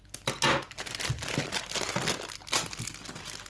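Clear plastic bag of a model kit's parts crinkling and crackling as it is opened by hand. There are two sharp crackles, the loudest about three-quarters of half a second in and another near two and a half seconds in.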